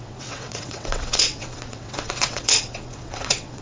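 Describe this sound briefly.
Dry sphagnum moss and roots of a staghorn fern (Platycerium veitchii) crackling and tearing as a pup is pried off the mother plant by hand, with irregular sharp snaps and rustles.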